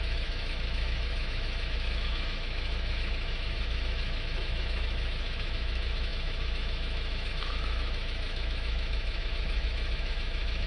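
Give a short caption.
Renault Trafic van's diesel engine idling steadily, heard from inside the cab.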